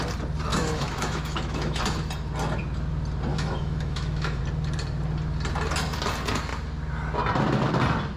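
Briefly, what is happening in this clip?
Steel tie-down chains clinking and rattling in short irregular clanks as they are handled against the trailer deck, over a steady low hum.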